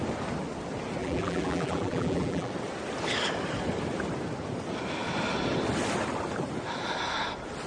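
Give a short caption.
Rushing river water, a steady rush, with wind buffeting the microphone.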